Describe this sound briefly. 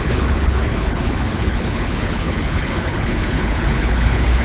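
Diesel city bus engine rumbling low as the bus drives slowly into a terminal stop and draws up, over steady traffic noise.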